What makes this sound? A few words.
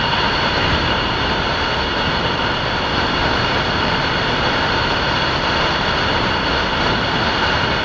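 motorcycle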